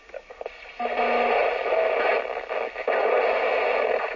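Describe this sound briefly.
Mobile CB/freeband radio receiver's speaker giving out even static hiss as the frequency is tuned off the channel.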